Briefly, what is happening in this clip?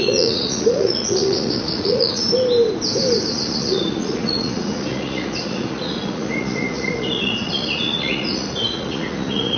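Several garden songbirds singing over one another.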